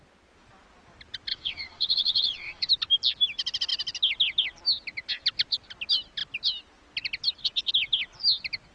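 A bird singing: a long run of quick, varied high chirps and short trills that starts about half a second in and stops near the end.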